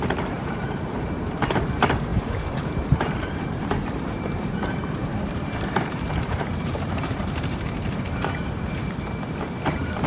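Bicycles rolling over brick paving: a steady rolling noise broken by scattered small clicks and knocks from the bikes jolting over the paving joints.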